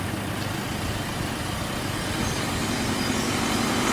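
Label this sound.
diesel train engine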